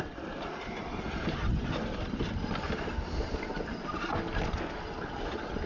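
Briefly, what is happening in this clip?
Mountain bike rolling down a dirt forest trail: tyre noise on dirt with frequent sharp knocks and rattles from the bike over bumps.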